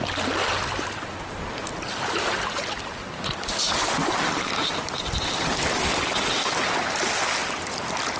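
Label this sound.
waves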